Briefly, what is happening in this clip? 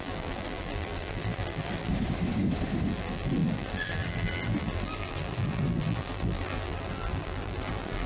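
EMD SW8 switcher's two-stroke V8 diesel running as it hauls a cut of empty gondola cars, with rail wheel noise, growing louder as the train comes close and passes.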